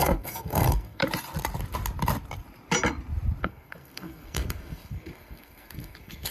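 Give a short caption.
Knife cutting and chopping a raw guinea fowl apart on a wooden board: soft wet cutting of skin and flesh, with a handful of sharp chops spread through it.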